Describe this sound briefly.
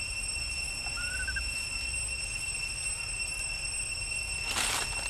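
Forest ambience dominated by a steady, high-pitched insect drone.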